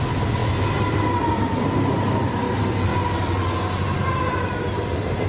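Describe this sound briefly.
Norfolk Southern freight train's diesel locomotives approaching, engines running and growing steadily louder.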